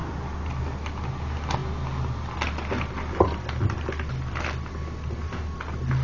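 Paper being handled and folded by hand: scattered, irregular soft crinkles and taps over a steady low hum.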